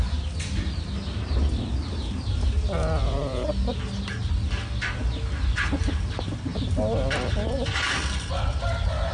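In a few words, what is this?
chicken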